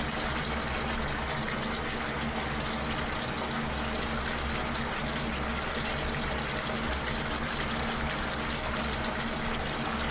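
Ramyeon broth boiling in a frying pan with the noodles, a steady bubbling hiss with fine crackle and a low hum underneath.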